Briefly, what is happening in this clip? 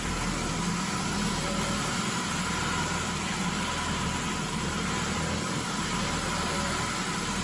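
Advance SC750 walk-behind floor scrubber running as it cleans the floor: a steady machine drone with a constant whine over a low hum.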